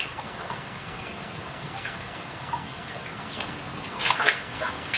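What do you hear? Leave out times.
Mineral runoff water dripping in a mine tunnel, single drops plinking into a shallow pool on the floor.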